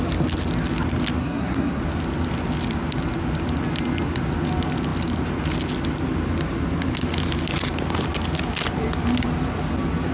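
Clear plastic wrapping of an airline amenity kit crinkling as it is handled, in short scattered crackles. Behind it runs the steady hum of an airliner cabin.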